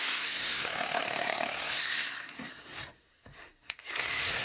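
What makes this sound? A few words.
jigsaw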